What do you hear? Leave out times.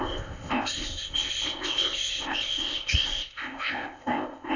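Pigs squealing loudly in long bouts with short breaks: piglets being caught and handled, with the upset sow calling as well.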